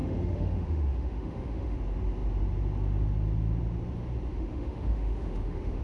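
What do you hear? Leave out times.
The engine and tyres of a vehicle driving along a town street: a steady low rumble, with the engine's hum rising above it several times as it pulls away.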